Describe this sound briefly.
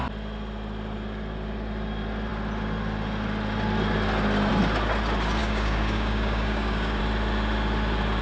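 Compact tractor engine running steadily as its front-end loader pushes and lifts soil, with a couple of sharp knocks along the way.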